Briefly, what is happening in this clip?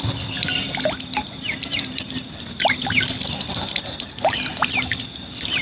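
Water trickling and dripping: a dense, irregular patter of small drips and splashes.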